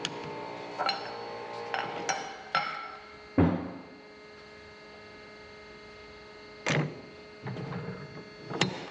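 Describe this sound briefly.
A grinder running steadily as it cleans up fresh welds on a steel sprocket plate.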